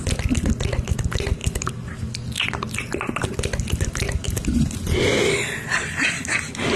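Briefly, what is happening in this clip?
ASMR mouth sounds.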